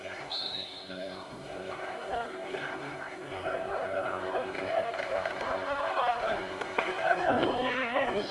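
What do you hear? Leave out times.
Indoor handball game: the ball bouncing on the wooden court against a steady crowd din.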